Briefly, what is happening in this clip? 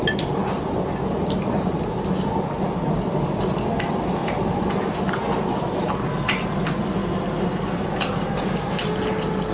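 Close-up eating sounds: chewing with frequent short wet mouth clicks and smacks, over a steady low background hum.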